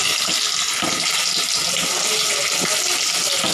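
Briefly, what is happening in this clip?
Hot coconut oil sizzling steadily in a wok as chicken fries, a continuous hiss with faint scattered crackles.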